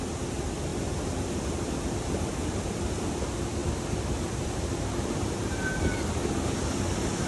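Steady rushing of a waterfall, a constant, even wash of water noise.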